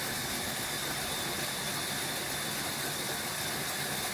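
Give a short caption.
Vertical band sawmill running, its blade ripping lengthwise through a long squared timber beam.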